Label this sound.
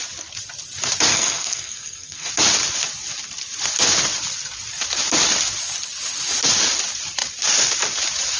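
bolo knife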